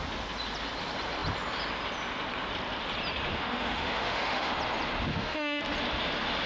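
Class 73 locomotives hauling a passenger train toward the listener, a steady rumble that slowly grows louder as it nears. About five and a half seconds in, the locomotive's horn gives one short toot.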